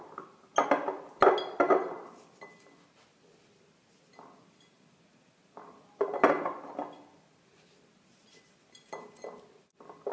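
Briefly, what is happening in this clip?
Glass jar clinking and knocking as lemon rounds are dropped and pressed into it in layers, each given a pinch of salt: preserved lemons being packed. The clinks come in short clusters with quiet gaps between them.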